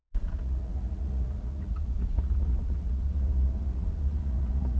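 Low, steady vehicle rumble picked up by a dash cam's microphone inside the car, starting abruptly out of dead silence about a third of a second in.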